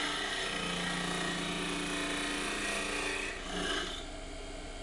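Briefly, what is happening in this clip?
A turning tool cutting the inside of a spinning olive wood blank on a lathe, a steady scraping cut with shavings flying.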